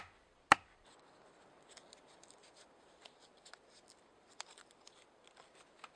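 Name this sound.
fire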